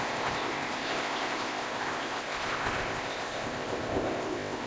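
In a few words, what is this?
sea waves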